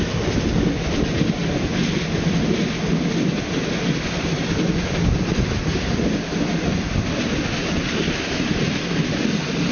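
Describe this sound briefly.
Live steam model locomotive running along the track: a steady loud rushing of steam exhaust and wheels rumbling on the rails.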